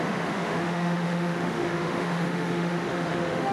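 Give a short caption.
Toronto Rocket subway train standing at the platform, its ventilation and equipment giving a steady hum with a low drone.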